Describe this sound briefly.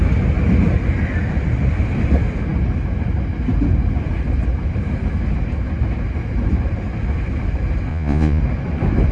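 Hankyu 8000 series electric train running along the line, heard from the driver's cab.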